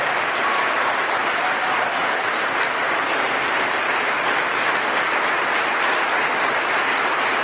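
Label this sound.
applause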